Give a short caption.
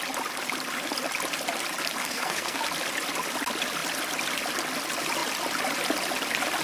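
Running water: a steady rushing, trickling sound that slowly grows louder.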